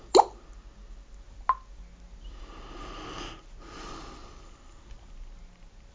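Two sharp taps a little over a second apart, the first the louder, as a fingertip taps a smartphone's touchscreen; then two breaths through the nose.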